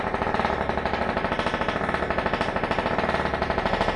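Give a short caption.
MBK Booster Spirit's 50 cc two-stroke scooter engine running with a loud, rapid rattling buzz. It is too loud because the exhaust silencer's packing has burnt out, which the owner takes for an empty silencer cartridge.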